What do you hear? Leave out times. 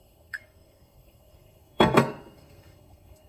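Scattered knocks and clinks of a stainless steel frying pan being handled on a gas stove.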